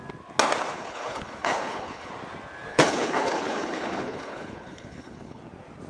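Three sharp bangs about a second apart, the third the loudest, each trailing off in a long echo: tear gas rounds being fired.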